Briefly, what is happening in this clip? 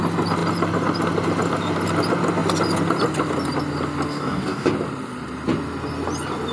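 Diesel dump truck engine running as the truck works over loose soil.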